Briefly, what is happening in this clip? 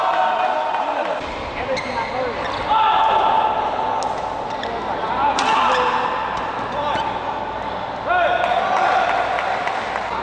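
Badminton rackets striking the shuttlecock again and again in doubles rallies.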